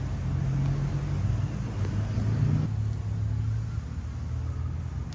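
Motor vehicle engine running with a steady low hum.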